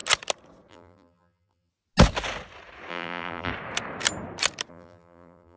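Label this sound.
rifle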